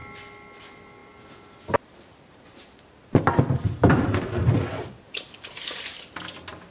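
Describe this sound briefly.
DeWalt miter saw making a cut through a board.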